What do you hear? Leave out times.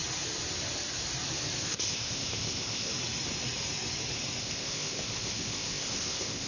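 Steady rushing noise of grain-handling machinery: shelled corn being augered out of a steel bin, carried up the bucket elevator and pouring out the spout into a semi trailer.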